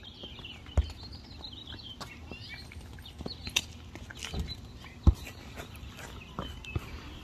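Birds chirping faintly over outdoor background noise, with a few short, irregular thumps, the loudest about halfway through.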